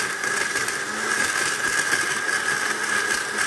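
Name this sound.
blender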